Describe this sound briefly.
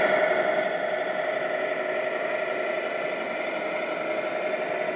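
Steady background din of a busy exhibition hall with model trucks running.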